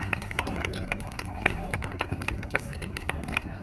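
People's voices talking in the background, over a low hum, cut by frequent sharp, irregular taps or clicks, several a second.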